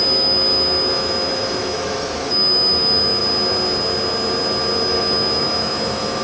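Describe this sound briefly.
Laser cutting machine running as it cuts a clear acrylic sheet.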